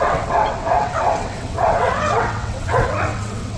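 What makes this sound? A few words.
chickens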